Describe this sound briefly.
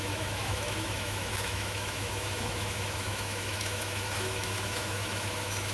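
Diced potatoes and spices sizzling steadily in hot oil in an aluminium pot, over a steady low hum.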